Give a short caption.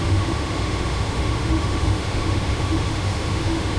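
Steady mechanical hum of running machinery: a low rumble with a constant mid-pitched drone and a fainter higher tone, unchanging throughout.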